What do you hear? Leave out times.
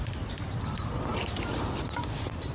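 Small birds calling with short repeated chirps over a steady low rumble. Several sharp clicks and rustles come from handling the scoped air rifle and its scope.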